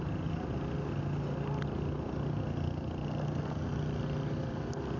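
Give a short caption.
Yamaha NMAX scooter's single-cylinder engine running steadily while riding at an even speed, with road and wind noise.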